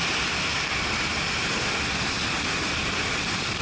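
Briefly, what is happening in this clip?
Harley-Davidson Street Bob's air-cooled V-twin engine running under way.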